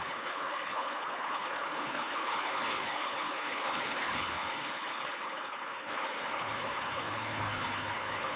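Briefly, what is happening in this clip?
Carbureted car engine running at idle after a carburetor cleaning, new spark plug and fuel filter, which the mechanic says have given it a good idle again in place of the earlier misfire.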